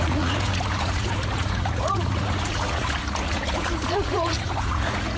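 Pool water sloshing and splashing as waves churned up by two swimming children wash across the pool and over its edge, with a steady low hum underneath.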